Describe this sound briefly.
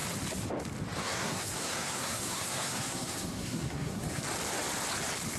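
Wind buffeting the camera microphone together with skis hissing and scraping over packed snow during a downhill run.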